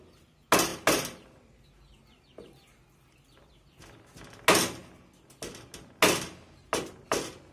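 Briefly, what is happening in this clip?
Meat being chopped with a cleaver on a chopping block: about a dozen hard, irregular chops in quick clusters.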